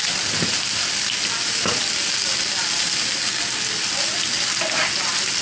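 Panko-breaded veal and chicken cordon bleu cutlets frying in a pan, a steady slow sizzle of hissing oil. Two light clicks come in the first two seconds, and near the end a metal spatula slides under one cutlet to lift it.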